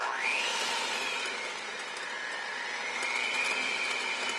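Cuisinart seven-speed electric hand mixer switched on, its motor whine rising as it spins up and then running steadily. The beaters are churning an egg into mashed ripe bananas in a glass bowl.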